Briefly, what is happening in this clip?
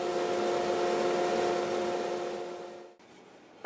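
Thickness planer running with its dust extraction, planing a wooden board.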